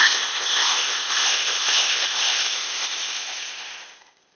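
Vintage Mall electric drill running free with a high-pitched whine, then spinning down and stopping about four seconds in. This is the old drill's first test run, and it runs.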